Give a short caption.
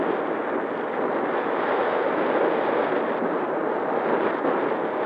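Airflow rushing over the onboard camera's microphone as the XK A1200 RC glider flies: a steady, even wind noise with no clear pitch.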